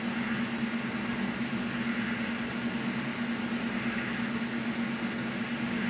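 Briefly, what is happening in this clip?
Steady whirring hum with airflow hiss from fan-driven soldering bench equipment.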